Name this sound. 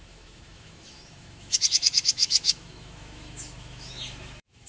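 songbird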